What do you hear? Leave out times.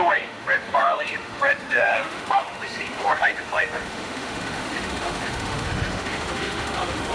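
Unlimited hydroplane's Rolls-Royce aircraft engine running at speed, a steady drone.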